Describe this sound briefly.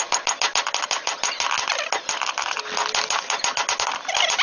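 A hand hammer striking red-hot steel held in tongs on a steel sledgehammer head.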